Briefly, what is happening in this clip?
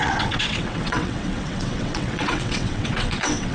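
Scattered small clicks and taps of mounting hardware being worked by hand under a motorcycle trunk rack and its plastic base plate, as a nut is started on a bolt.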